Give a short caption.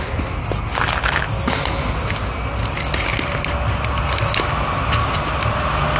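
Grey squirrel gnawing on food held in its paws: a handful of sharp, scattered cracks and crunches over a low, steady outdoor rumble.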